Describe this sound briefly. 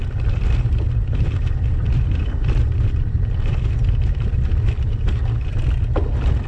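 Continuous wind and vibration rumble on an action camera's microphone as a gravel bike rolls over a rough stony track, with frequent small rattles and knocks from the bike over the stones.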